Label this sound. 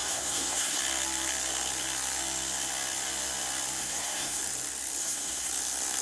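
electric ratchet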